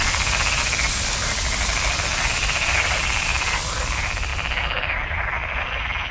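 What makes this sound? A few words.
frogs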